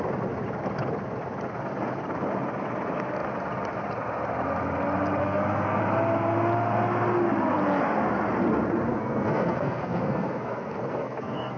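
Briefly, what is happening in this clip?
Driving noise heard from inside a vehicle on a rough dirt mountain road: a steady rumble of engine and tyres.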